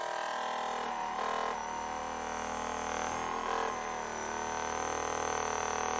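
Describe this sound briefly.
Theragun PRO percussion massage gun: a few button clicks.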